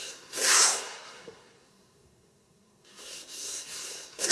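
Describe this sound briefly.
Blue painter's tape being rubbed down onto a wooden beam by hand: about five short rubbing strokes.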